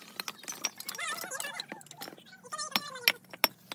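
Fired clay bricks clinking and knocking against one another as they are lifted off a loose pile by hand, an irregular string of sharp clacks with the loudest a little before the end.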